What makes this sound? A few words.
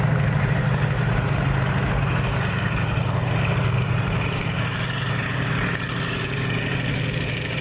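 tank engine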